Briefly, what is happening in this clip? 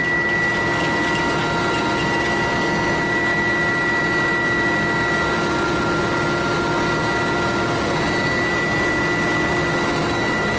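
Mil Mi-8 helicopters flying past low, their rotors and turbines making a loud, steady rushing noise.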